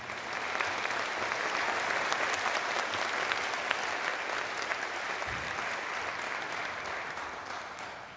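Audience applauding in a concert hall: steady, dense clapping that starts abruptly and fades away near the end.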